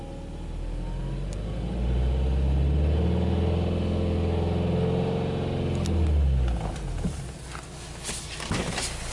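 Subaru Legacy B4 tuned by STI's flat-four boxer engine revved up from idle while standing, held at about 3000 rpm for a few seconds with a short extra blip, then dropping back to idle. A sharp click about eight seconds in.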